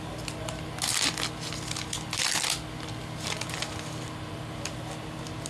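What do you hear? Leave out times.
Foil trading-card packs being torn open and crinkled by hand, one after another.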